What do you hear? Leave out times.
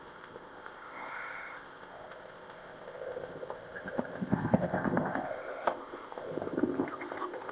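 Scuba diver's breathing heard underwater.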